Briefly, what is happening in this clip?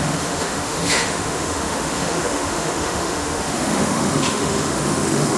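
Oxy-fuel torch flame hissing steadily as it heats an aluminum sleeve fixture so the metal swells and releases the cylinder sleeve, with a few light clicks.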